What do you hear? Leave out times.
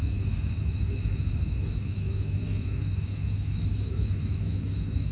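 Night chorus of singing insects such as crickets.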